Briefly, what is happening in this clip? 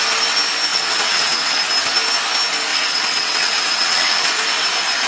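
Bench grinder motor whining high while its spinning wire and abrasive wheels scour rusty metal parts, with a steady scraping hiss.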